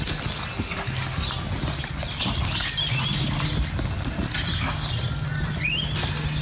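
Horse's hooves thudding and scuffing in soft arena sand as it darts, stops and turns to hold a cow, with irregular hoofbeats throughout.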